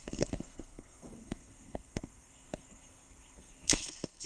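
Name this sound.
bow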